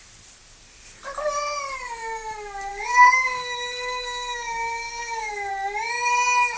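A domestic cat yowling: one long, wavering call of about five and a half seconds, starting about a second in, its pitch dipping and rising twice and loudest near the first rise.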